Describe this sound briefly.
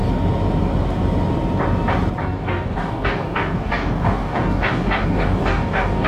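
Steady heavy rumble of marine diesel engines from a harbour tug working close alongside a large warship, with a faint steady whine.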